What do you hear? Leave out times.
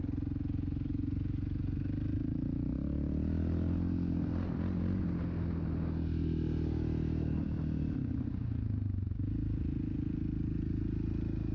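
Sport quad (ATV) engine running under way, heard from on board. Its pitch rises, falls and dips several times as the throttle changes.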